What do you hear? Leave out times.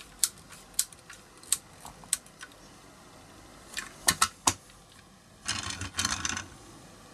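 Small irregular clicks of a precision screwdriver turning small screws into the metal baseplate of a die-cast toy car.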